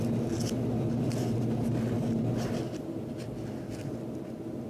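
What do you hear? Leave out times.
A tiny folded paper zine being unfolded between fingertips: crisp paper crackles and clicks.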